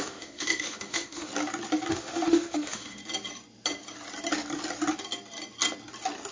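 Wire whisk stirring thin chocolate cake batter in a glass bowl, its wires clicking and scraping against the glass in quick, irregular strokes.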